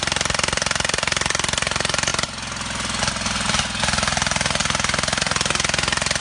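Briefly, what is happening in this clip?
Công nông farm vehicle's single-cylinder diesel engine running with a fast, hard knocking beat.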